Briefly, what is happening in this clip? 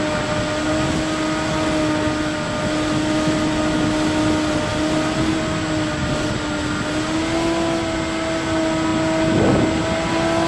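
Bixler 3 RC plane's electric pusher motor and propeller running steadily in flight, heard from a camera mounted on the plane, with rushing air noise; the whine shifts down a little in pitch now and then as the throttle changes.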